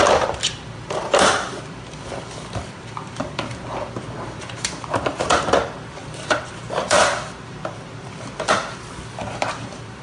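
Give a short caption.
Irregular plastic clicks and knocks from a Trixie Activity Poker Box dog puzzle as a beagle puppy noses and paws at its boxes and tray, shoving a box across the hardwood floor.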